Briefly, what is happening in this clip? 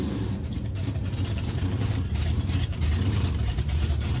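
Drag-race car engines at a drag strip: an engine revs up and down.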